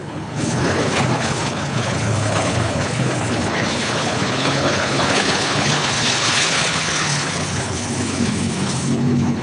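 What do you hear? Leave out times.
Several motorcycle and scooter engines running as the riders pull in.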